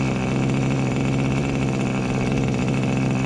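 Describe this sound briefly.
O.S. Max 25 FP two-stroke glow-fuel model aeroplane engine running steadily and loudly under its own power, turning its propeller at an even speed.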